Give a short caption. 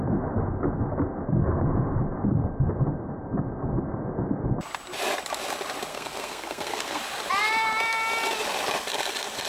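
Snow crunching and scraping as plastic toy trucks are dragged and pushed through it, with small knocks and bumps.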